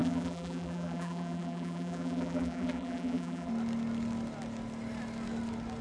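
A boat's motor running with a steady low drone that eases off near the end, with voices in the background.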